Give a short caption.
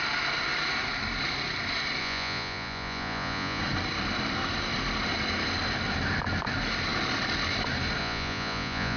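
Motorcycle riding through city traffic: its engine running under a steady wash of road and traffic noise.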